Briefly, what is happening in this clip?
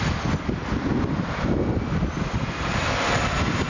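Wind buffeting the microphone over road traffic. A Scania truck towing a drawbar trailer comes up and passes close.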